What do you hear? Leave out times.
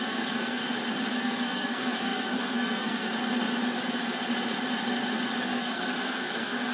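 Metal lathe running at a steady speed.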